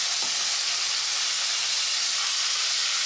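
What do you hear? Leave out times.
Ginger and green chilli paste frying in hot oil in a kadai with cumin seeds and bay leaves.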